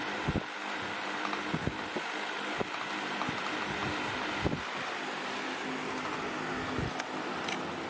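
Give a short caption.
Steady mechanical hum with a hiss over it, with scattered light clicks and knocks.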